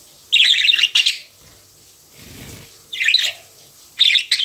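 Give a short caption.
A budgerigar warbling.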